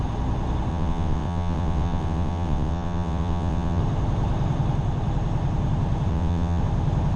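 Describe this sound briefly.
Semi-truck diesel engine and road noise heard from inside the cab of a Freightliner Cascadia while driving.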